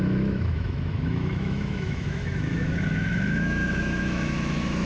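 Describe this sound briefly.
Quad bike (ATV) engine running under load off-road, its pitch rising and falling over and over as the throttle is opened and eased.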